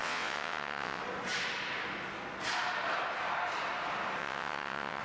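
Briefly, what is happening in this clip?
Ice hockey play: skates scraping the ice and about half a dozen sharp clacks of sticks and puck, over steady arena noise.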